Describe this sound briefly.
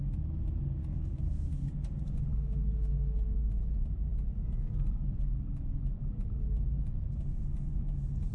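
Dodge Charger 3.5 driving on a road: a steady low rumble of engine and tyres, with faint passing tones, scattered light clicks and a few brief hissing swells.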